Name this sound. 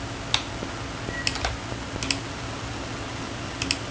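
computer mouse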